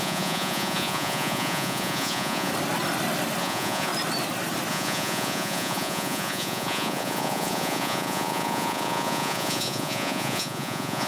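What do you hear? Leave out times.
Sesame-battered banana fritters deep-frying in a basin of hot oil: a steady sizzle.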